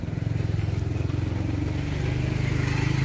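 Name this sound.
vehicle engine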